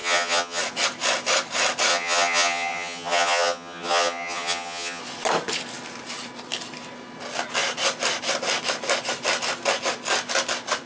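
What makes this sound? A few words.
sandpaper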